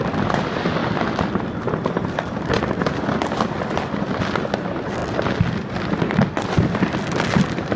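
New Year's Eve fireworks and firecrackers going off all around: a constant crackling and popping, with a few sharper, louder bangs in the second half.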